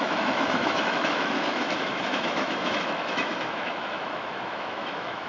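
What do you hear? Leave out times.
Express passenger train running through the station at speed and drawing away: the rumble and clatter of its coach wheels on the rails fades steadily.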